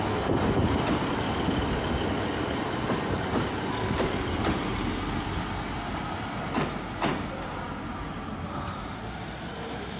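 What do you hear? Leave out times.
Two-car Class 150 diesel multiple unit pulling out: its underfloor diesel engines run under power and grow louder.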